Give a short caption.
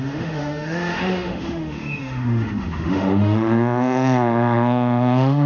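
Rally car engine revving hard, its pitch climbing through the gears and dropping sharply at each shift or lift-off, several times over.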